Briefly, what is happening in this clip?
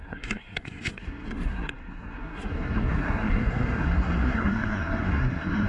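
Car driving on a highway: a steady low rumble of road and wind noise.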